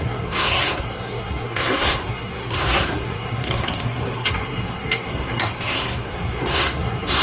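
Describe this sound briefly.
Hand ratchet wrench clicking in short rasping strokes, again and again, as bolts are run in on a motorcycle crash-bar mount.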